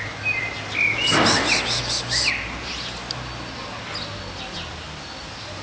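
A small bird chirping, with a quick run of high repeated notes a little over half a second in that lasts about a second. A low steady hum runs underneath.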